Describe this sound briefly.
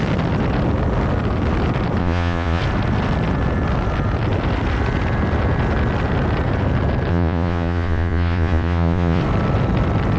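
Motorcycle engine running while riding.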